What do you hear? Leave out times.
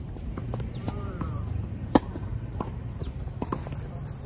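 Tennis rally on a hard court.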